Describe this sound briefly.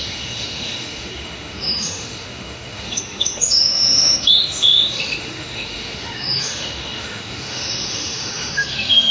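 Rainforest ambience: birds chirping and singing in repeated bursts over a steady background hiss.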